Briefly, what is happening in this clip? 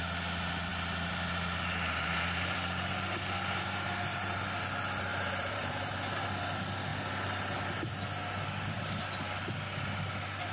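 John Deere 3350 tractor's diesel engine running steadily close by.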